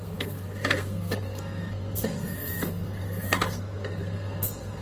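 Rotating-roller vacuum body handle of a VelaShape-type body-contouring machine running on skin: a steady low hum with irregular sharp clicks about once a second.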